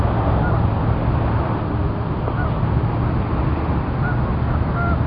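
Steady low outdoor noise, like wind on the microphone, with a few short, faint bird calls scattered through it.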